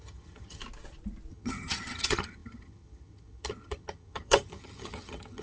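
A screw being turned in by hand to mount a replacement power supply in a computer's metal chassis: small clicks and scrapes of the screw and metal parts, a busier patch of scraping about one and a half seconds in and a sharp click near the end.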